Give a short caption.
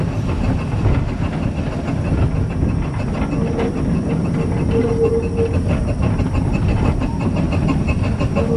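Narrow-gauge steam locomotive, the 0-4-2 saddle tank Sir Haydn, working along the line as heard from its cab: rhythmic exhaust beats and steam hiss over the wheels clattering on the track.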